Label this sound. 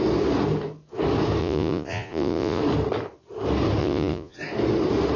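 ab wheel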